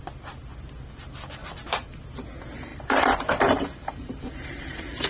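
Fingers rubbing and tapping on a large plastic toy truck, then a quick cluster of plastic clatters and knocks about two and a half seconds in as the truck is handled and set down on the table.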